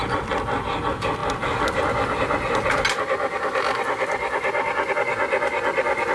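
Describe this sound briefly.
Model train running: the MTH 2-8-2 steam locomotive's sound system chuffing in a steady rhythm, over the rumble of the passenger cars rolling on the track.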